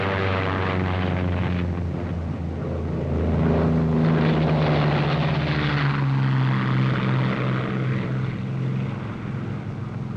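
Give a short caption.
Propeller airplane's piston engine droning as it flies past, its pitch sliding down.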